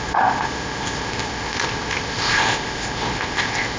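Hardcover library book being handled and its cover and endpapers turned by hand on a tabletop. There is a sharp tap just after the start, then light clicks and a brief soft page rustle a little past two seconds.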